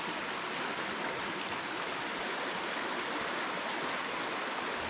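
Shallow creek running over rocks and sand: a faint, steady babbling hiss of water.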